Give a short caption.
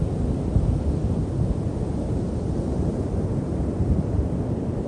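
Ocean surf breaking and washing up a sandy beach as a steady low rush.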